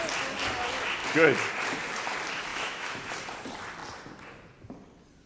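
Audience applauding in a hall, fading out about three and a half to four and a half seconds in. A voice rises briefly over the clapping about a second in.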